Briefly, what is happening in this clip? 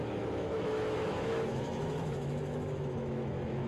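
Drag race car doing a burnout.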